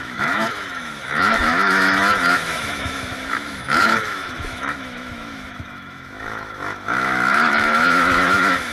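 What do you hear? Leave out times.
Dirt bike engine heard on board, revving up and down repeatedly as the rider accelerates and shifts, with loud stretches of rushing noise and a few sharp knocks.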